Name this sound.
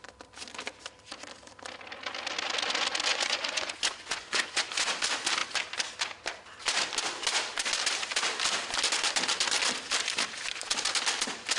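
paper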